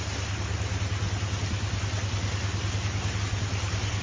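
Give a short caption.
Floodwater rushing along a street in heavy rain: a steady rushing noise. Under it runs a loud, low hum that pulses rapidly and evenly.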